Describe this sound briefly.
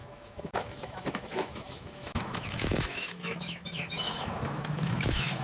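Clicks, knocks and clatter of hand tools and plastic body panels while a scooter is being taken apart.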